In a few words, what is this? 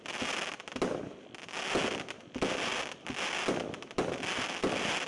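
fireworks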